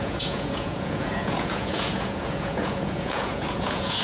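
A rabbit biting and chewing crisp vegetable stalks: faint, irregular crunches and snips, with the loudest cluster near the end.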